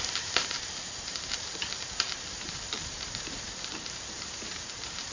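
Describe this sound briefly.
Frying sizzle, like food frying in hot oil in a pan.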